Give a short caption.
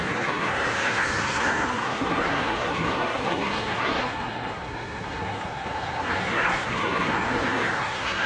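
Go-kart's motor running hard lap after lap, heard from a camera mounted on the kart: a steady tone that rises and falls gently with speed through the corners, under a rushing noise that swells at times.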